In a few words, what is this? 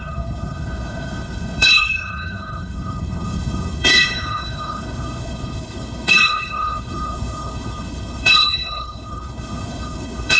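bell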